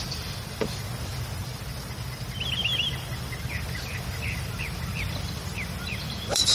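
A golf club striking a ball off the tee near the end: one sharp crack with a brief metallic ring. Birds chirp in short repeated calls in the background.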